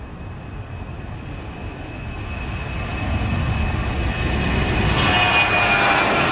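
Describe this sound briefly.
Boeing 737 jetliners' CFM56 turbofans at takeoff power. The first jet passes close overhead while climbing, loud.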